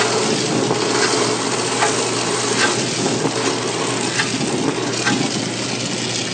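Gas torch flame hissing steadily against the base seam of a copper vase as it is soldered, with flux and solder sizzling and a few small pops.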